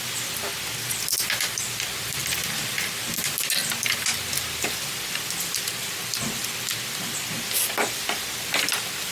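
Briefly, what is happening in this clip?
Hand work on a wooden bench rig.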